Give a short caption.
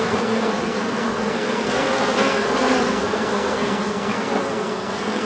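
Many bees in a beehive buzzing together in a steady, dense hum, with a faint click now and then.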